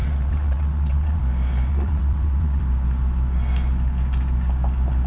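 Mr. Coffee single-serve coffee maker brewing, a steady low hum with faint ticks as hot water trickles from the spout into a filter of coffee grounds.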